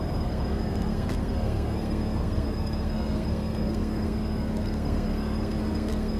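Cessna 182's piston engine and propeller droning steadily in cruise, heard from inside the cabin together with the rush of air.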